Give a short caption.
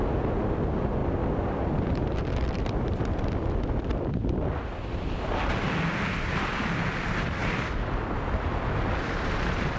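Loud, steady rush of freefall wind buffeting a skydiver's helmet-mounted camera microphone.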